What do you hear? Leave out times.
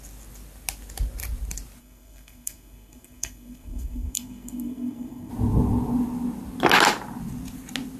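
Small pink plastic toy furniture pieces being twisted and snapped off a plastic sprue by hand: a series of sharp plastic clicks and snaps at irregular intervals.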